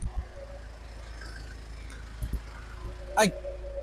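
A light truck's engine idling with a low steady hum, with a few dull knocks around the cab and a brief voice near the end.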